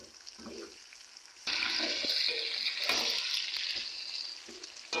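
Chicken pieces frying in oil with onions and spices, stirred with a wooden spoon. About one and a half seconds in, a loud rushing hiss starts suddenly and lasts about three seconds before fading.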